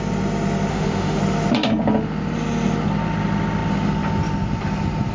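Backhoe's diesel engine running under hydraulic load, with a steady hydraulic whine, as the bucket digs in rocky caliche clay. A single sharp knock sounds about one and a half seconds in.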